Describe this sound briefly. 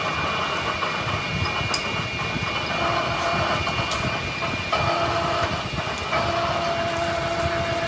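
Manual lathe running while a boring bar cuts inside a large steel spindle.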